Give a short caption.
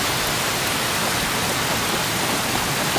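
Steady heavy rain.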